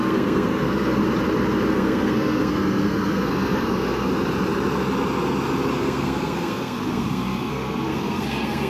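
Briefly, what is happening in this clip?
JCB 3DX backhoe loader's diesel engine working hard as the machine ploughs through shallow river water, with water splashing around the wheels and bucket.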